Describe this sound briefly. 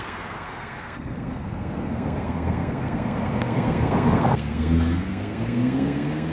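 Street ambience of passing road traffic, broken into several stretches that start and stop abruptly.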